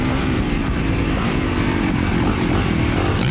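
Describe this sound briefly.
Motocross dirt bike engine heard on board, revving up and down over and over as the rider accelerates and backs off around the track.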